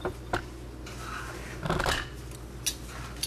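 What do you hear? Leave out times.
Metal measuring spoons on a ring clinking against each other as they are handled: a few scattered sharp clinks with quiet gaps between.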